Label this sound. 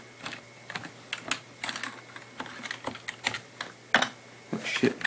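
computer keyboard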